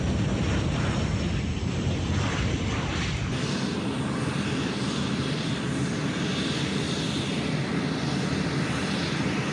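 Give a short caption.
Business jet's rear-mounted turbofan engines running as the jet rolls along the runway and slows to a taxi: a steady jet hiss and whine that slowly fades.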